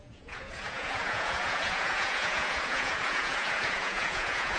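Studio audience applauding, rising about half a second in and then holding steady.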